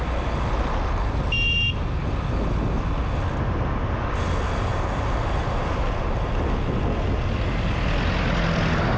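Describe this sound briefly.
Steady city road traffic with a low rumble, heard from a moving bicycle.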